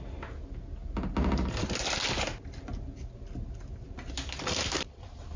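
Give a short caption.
Soft rustling and clicking handling noises in three short bursts.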